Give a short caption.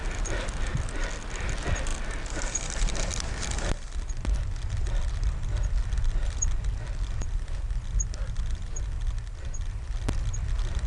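Wind buffeting the microphone of a camera carried on a moving road bicycle, a steady low rumble.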